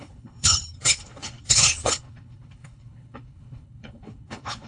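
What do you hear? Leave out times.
Handling noises from refitting the sheet-metal front panel on an Aprilaire E100 dehumidifier cabinet.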